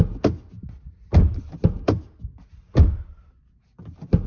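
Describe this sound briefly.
Tesla car door fitted with an aftermarket Hansshow soft-close latch, worked over and over.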